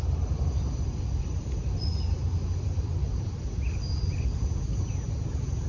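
Rural trackside ambience with a steady low rumble and a few faint, short high chirps about two and four seconds in.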